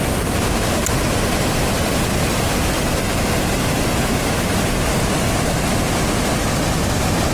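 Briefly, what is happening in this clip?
Tygart Valley River rushing steadily over rapids and low falls, a dense, even roar of white water.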